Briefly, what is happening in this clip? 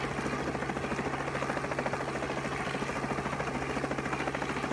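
Robinson R44 helicopter hovering close by: steady engine and rotor noise with a fast even beat from the blades.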